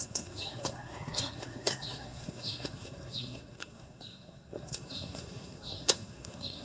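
Close-miked chewing of a mouthful of fried rice and fish mint leaves: wet chewing about twice a second with sharp mouth clicks and smacks.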